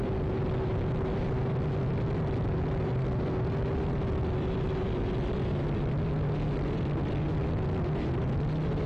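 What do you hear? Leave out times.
Small camera drone flying, its motors and propellers close to the microphone: a loud, unbroken buzz with a steady hum that wavers slightly in pitch.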